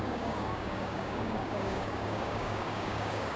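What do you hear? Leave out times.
Ocean surf washing onto a sandy beach, a steady, even wash of wave noise, with faint distant voices of people on the beach.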